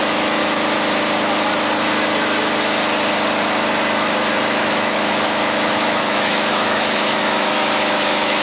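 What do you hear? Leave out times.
A fire engine's motor running steadily at the fire scene, a constant drone with an even hiss over it. The pitch and level hold unchanged, with no revving.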